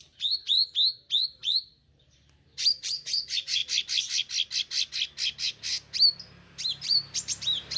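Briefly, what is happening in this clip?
A caged meranti bird, a small green songbird, singing hard.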